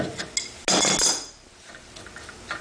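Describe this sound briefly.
Metal-on-metal clinks from an adjustable wrench working a brass check-valve cap on a pump head clamped in a bench vise.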